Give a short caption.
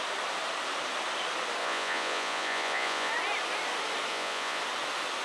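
Steady rush of a waterfall pouring into a rock pool, with faint distant voices now and then.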